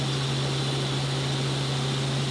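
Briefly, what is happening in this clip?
Helicopter cabin noise in steady cruise: a constant low drone from the rotor and engine under a layer of rushing noise.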